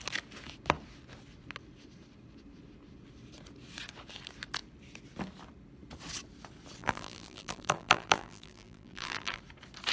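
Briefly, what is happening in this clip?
Sheets of paper being handled and shuffled: intermittent rustling and crinkling.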